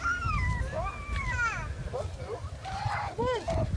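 Wind buffeting the microphone, with a series of high, gliding cries over it. The cries fall in pitch through the first two seconds, then come back louder as a couple of short arching calls near the end.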